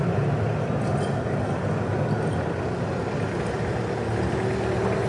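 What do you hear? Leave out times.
Street traffic: a tram moving off and receding with a steady low hum.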